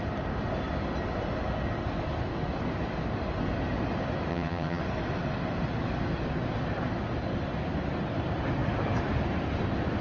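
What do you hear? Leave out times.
Freight train passing.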